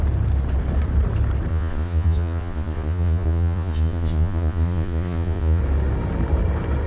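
A loud, steady low rumble with a few faint scattered ticks.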